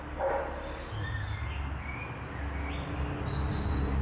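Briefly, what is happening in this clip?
A Briard dog giving short single barks.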